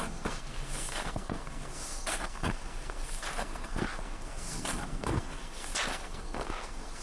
sonopoetic path, Maribor, Slovenia - walking poem
deep snow, walk, steps, small stream, distant voices, crows